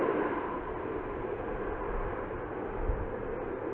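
F-35 Lightning jet's engine roar heard from the ground, a steady rushing rumble that slowly fades as the aircraft flies on.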